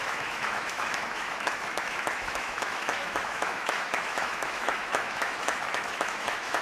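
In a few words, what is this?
applause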